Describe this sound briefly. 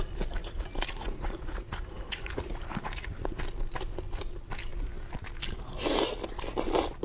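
Close-miked eating of bobo chicken, skewered vegetables and meatballs in chili oil: continuous chewing with crunching and wet mouth clicks and lip smacks.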